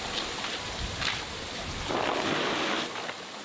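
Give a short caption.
A steady hiss of water, like rain or a running stream, with rustling and knocks as collapsible nylon-mesh fish traps are handled and shaken out.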